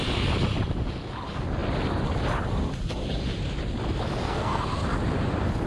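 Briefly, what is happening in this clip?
Wind rushing over the microphone of a selfie-stick camera on a moving snowboarder, mixed with the snowboard's edges scraping and hissing over the snow in surges as it turns.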